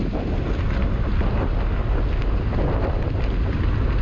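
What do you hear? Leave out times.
Wind buffeting the microphone, a loud, steady low rumble.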